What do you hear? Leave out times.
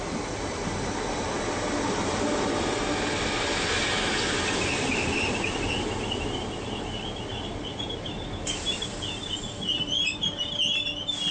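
Merseyrail electric multiple unit running into a station platform.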